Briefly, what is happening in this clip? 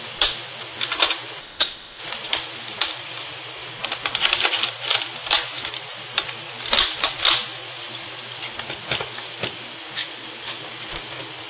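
Scattered light plastic clicks and taps as a netbook is handled: the battery slotted into its bay and the lid opened.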